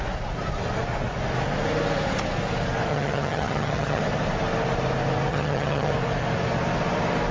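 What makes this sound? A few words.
airplane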